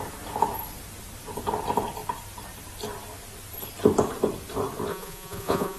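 Coffee being poured from a glass French press into a mug: faint, uneven splashes and glugs coming in short spurts.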